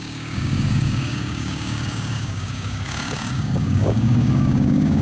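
Four-wheeler ATV engine running, getting louder about three and a half seconds in.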